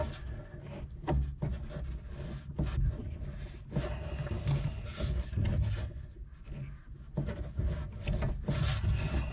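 Hands twisting nylon compression nuts off the PEX supply lines under a kitchen faucet: scattered clicks and light knocks, with plastic fittings and tubing rubbing and scraping.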